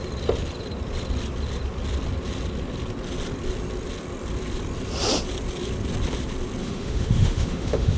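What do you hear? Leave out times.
YouBike rental bicycle being ridden on a paved path: a steady low rumble of tyres and riding, with occasional sharp clicks and rattles from the bike.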